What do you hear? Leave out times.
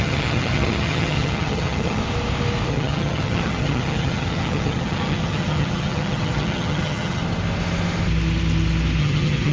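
Diesel engines of a John Deere tractor and combine running steadily under load during grain carting, as the combine unloads corn into the grain cart.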